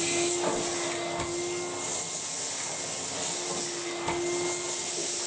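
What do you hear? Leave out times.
Numatic Hetty cylinder vacuum cleaner starting up.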